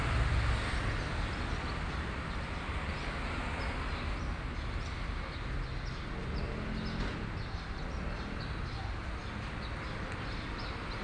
Sec., Yuanshan Rd., Yuanshan Township - Traffic Sound
Traffic Sound, At the roadside, In front of the convenience store
Sony PCM D50+ Soundman OKM II
25 July 2014, 13:13